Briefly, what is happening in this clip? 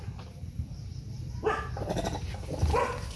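Animal calls.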